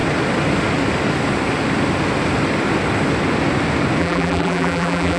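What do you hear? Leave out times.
Steady, loud industrial machine noise.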